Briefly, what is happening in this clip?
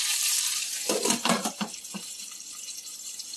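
Covered pan of chicken feet simmering with a faint, steady bubbling hiss and a few soft knocks.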